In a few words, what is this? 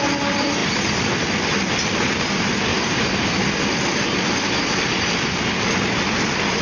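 freight train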